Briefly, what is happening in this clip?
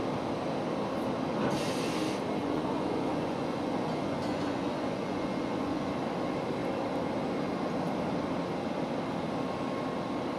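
Steady mechanical rumble and hum of a container ship being towed into a canal lock by electric towing locomotives on rails.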